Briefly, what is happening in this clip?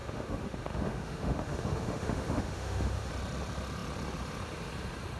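Road traffic from inside the flow of vehicles.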